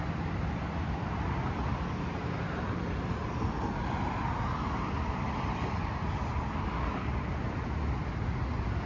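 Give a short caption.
Steady road traffic rumble.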